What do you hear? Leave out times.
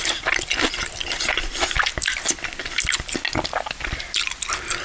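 Breaded fried pickle spear being bitten and chewed close to the microphone, its fried coating crunching sharply again and again.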